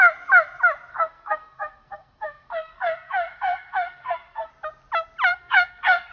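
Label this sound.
turkey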